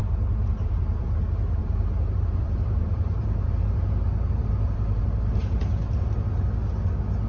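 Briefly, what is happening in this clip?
Scania N230UD OmniCity bus's five-cylinder diesel engine pulling under load, heard from inside the saloon.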